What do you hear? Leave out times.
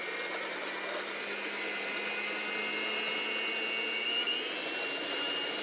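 Black & Decker electric hand mixer with a whisk attachment whipping egg whites in a stainless steel bowl.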